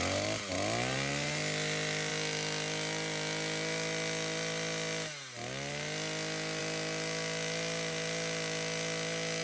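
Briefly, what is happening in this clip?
Maruyama MB2300 23cc two-stroke brush-cutter engine running at high revs.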